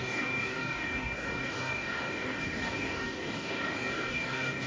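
Double-stack container train's well cars rolling steadily past, a loud, even rumble of wheels on rail. Several steady high tones sound over the rumble.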